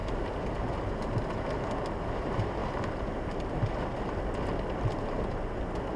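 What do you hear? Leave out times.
Heavy rain pelting a car's roof and windscreen, heard from inside the cabin, with the car's engine running low underneath at a crawl.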